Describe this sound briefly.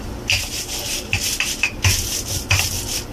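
Wooden rolling pin rolled back and forth over dough inside a plastic bag: the plastic crinkles and rustles, with frequent sharp crackles.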